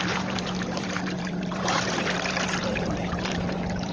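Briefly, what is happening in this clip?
Shallow river water splashing and sloshing around a large sturgeon held by the tail at the water's edge as it wiggles free.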